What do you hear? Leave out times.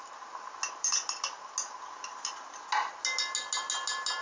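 A spoon stirring thick barbecue sauce and peach preserves in a pot on the stove, clinking against the pot's sides. It starts with a few scattered clinks.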